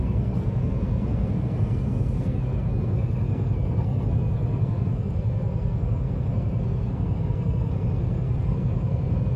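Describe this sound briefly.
Semi truck's diesel engine running steadily under way, heard from inside the cab as a low, even drone with road noise.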